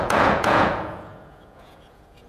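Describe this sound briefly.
Wooden knife-handle block being knocked down onto the blade's tang and pins.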